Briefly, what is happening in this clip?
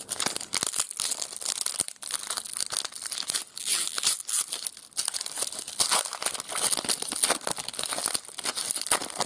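A foil trading-card pack wrapper being torn open and crinkled by hand.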